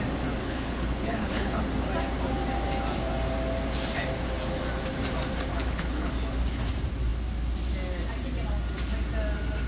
Soundscapes > Urban
TTC Subway Line 2 Ambience - Dufferin to Ossington
TTC Subway train ride from Dufferin to Ossington. Ambience, including next station announcements. Recorded with iPhone 14 Pro Max, on September 13 2025.
ambience, announcement, subway, toronto, transit, ttc, voices